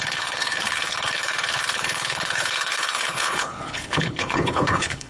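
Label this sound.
impact wrench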